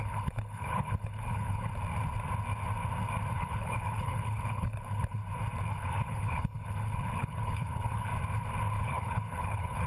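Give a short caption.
Wind rushing over a bicycle-mounted camera's microphone while riding at about 23 mph, with a steady low rumble of tyres on asphalt. A few brief knocks break in.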